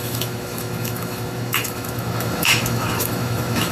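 Two sharp clicks about a second apart as a forkful of tuna salad with croutons is bitten and chewed, over a faint steady low hum.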